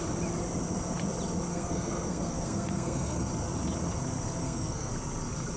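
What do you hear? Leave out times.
Steady, high-pitched insect chorus, with a constant low background noise beneath it.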